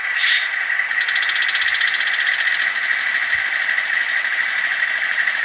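Diesel engine sound of a Fleischmann BR 112 (V100) N-gauge model's DCC sound decoder, idling steadily through its tiny thin-sounding speaker. About half a second in there is a short sharp hiss, followed by a rapid fine rattle for about a second and a half, from the decoder's coupling sound function.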